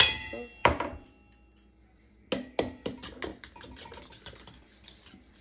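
Stainless steel mixing bowl ringing from two loud metal clanks about half a second in, then a fork clinking and scraping quickly against the bowl while stirring cornbread batter.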